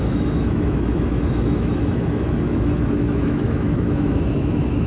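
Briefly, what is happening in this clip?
Long Island Rail Road M9 electric multiple-unit train humming steadily at the platform, with a low drone and a steady mid-pitched tone from its on-board equipment.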